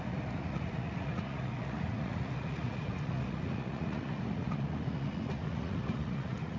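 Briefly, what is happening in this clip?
Direct Rail Services Class 68 diesel locomotive passing with its Caterpillar V16 engine running.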